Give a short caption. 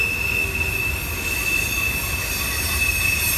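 Train rolling past with a steady low rumble, its wheels squealing.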